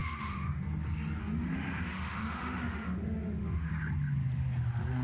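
Drift cars running on the track: engines revving up and down, with tyre squeal and skidding as the cars slide, loudest near the start and again about one and a half seconds in.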